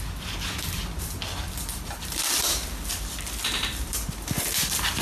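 Plastic wrapping on a new CD being cut open with a small craft knife and handled, crinkling in short bursts, loudest about two and a half seconds in and twice near the end.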